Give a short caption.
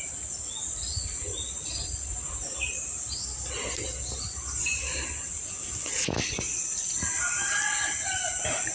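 Rural field ambience.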